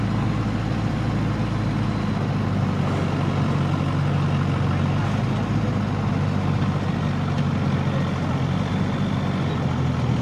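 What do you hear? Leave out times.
Engine of an off-road truck trial prototype running steadily as it crawls over a dirt mound, its pitch shifting a little now and then.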